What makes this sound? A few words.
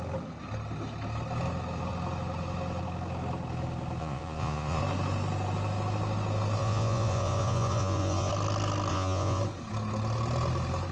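backhoe loader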